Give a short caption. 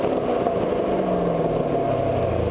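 2018 Camaro SS 1LE's 6.2-litre V8 through its stock headers and NPP exhaust, idling steadily just after starting.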